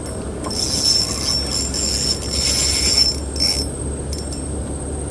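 Small bell on a fishing rod tip jingling in a few shaky bursts over about three seconds, the bite-alarm sign of a fish tugging at the bait, which the angler takes for a fish.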